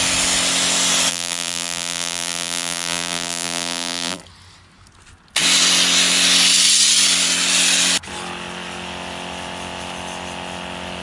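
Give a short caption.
Kärcher OC 3 portable low-pressure washer's pump humming steadily with the hiss of its water jet spraying a muddy bike.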